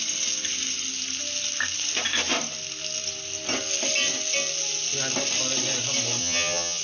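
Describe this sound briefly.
Freshly added sliced onions sizzling steadily in hot oil in an aluminium pot.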